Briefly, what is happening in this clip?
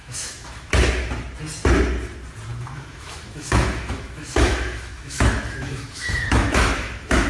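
Gloved punches landing on focus mitts in fast combinations: sharp slaps, several in quick succession, with short pauses between the combinations.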